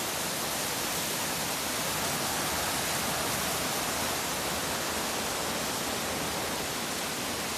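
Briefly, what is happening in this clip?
Small mountain waterfall rushing steadily over rocks, a constant hiss of falling water.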